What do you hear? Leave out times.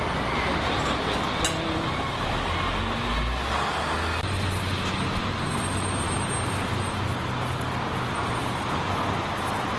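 City street traffic: motor vehicle engines running and passing, a steady roadway noise with a low engine hum that swells at times.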